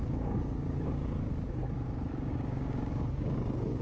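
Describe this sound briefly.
Honda ATV engine running steadily as the machine rides along a dirt trail.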